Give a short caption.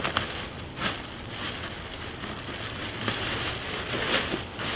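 Plastic bag crinkling and rustling as it is handled.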